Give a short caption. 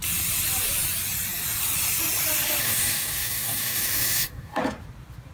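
Aerosol can of fabric protector spraying in two long hisses.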